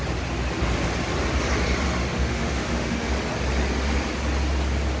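Steady low rumble with a light hiss over it and no distinct events.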